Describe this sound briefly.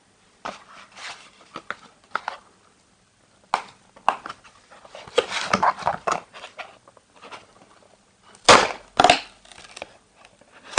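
Hands handling and opening a cardboard Kinder Surprise multipack box: scattered clicks and rustling of cardboard.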